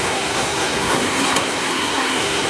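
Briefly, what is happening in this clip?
Container freight train's flat wagons rolling past close by: a steady rumble of steel wheels on the rails, with frequent clicks as the wheels pass over rail joints.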